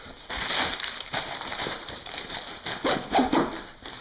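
Hands rubbing and handling the nylon fabric and webbing of a tactical backpack, an irregular rustling and scraping that gets louder about three seconds in.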